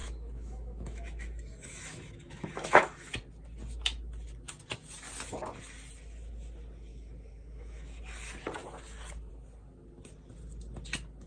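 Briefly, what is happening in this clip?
Sketchbook pages being handled and turned by hand.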